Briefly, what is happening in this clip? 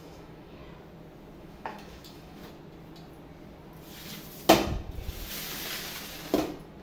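Stainless-steel plates and a steel mixing bowl knocking and clinking against each other and the counter as they are handled.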